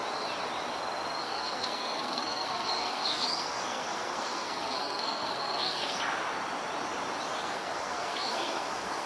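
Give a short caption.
Outdoor ambience: a steady background rush with frequent short, high bird calls scattered throughout.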